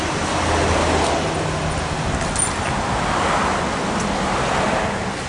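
Street traffic noise: road vehicles passing with a low engine hum, swelling loudest about half a second in and again near the middle.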